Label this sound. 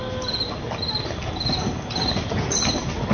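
cricket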